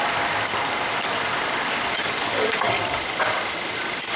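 A handful of faint, light metallic clicks and ticks, scattered and irregular, as a restored jeweler's saw frame is handled at its blade clamps; the sharpest comes just before three seconds in and another just past four.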